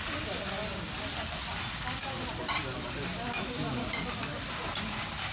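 Chopped garlic and bits of meat sizzling on a hot steel teppanyaki griddle, with butter going onto the plate partway through. Several sharp metal clicks from steel spatulas against the griddle, the loudest about three and a half seconds in.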